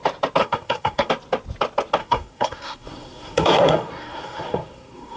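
A kitchen knife chopping on a plastic cutting board in a quick even run, about six strokes a second, stopping after nearly three seconds. About a second later comes one louder scrape as the cut pieces are pushed off the board into the pot.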